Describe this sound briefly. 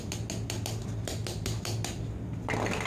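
Plastic toy fruits clacking and tapping as they are handled, knocked together and set down on a tabletop, in quick runs of sharp clicks, with a few short scraping sounds as pieces slide across the surface.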